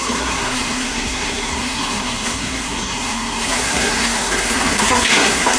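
Roborock Q7 Max+ robot vacuum starting a cleaning run on a voice command: a steady motor hum with a thin whine, and a louder, noisier surge about five seconds in.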